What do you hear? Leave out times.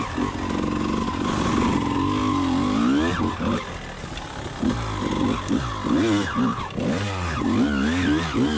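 1999 Honda CR250R's two-stroke single-cylinder engine revving up and down with the throttle as the dirt bike is ridden over rough trail, with repeated hard surges of revs.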